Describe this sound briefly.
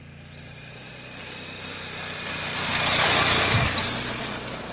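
A motorcycle riding past at speed.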